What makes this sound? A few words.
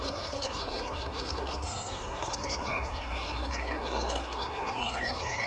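songbird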